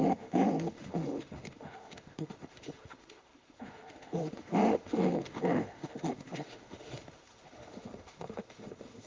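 Baby raccoons crying in quick repeated calls, in two bouts: the first near the start, and a louder one from about four to six seconds in.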